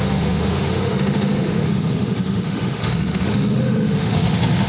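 Twin-turbocharged engine of a 1969 Camaro running at idle with a rapid, uneven pulse.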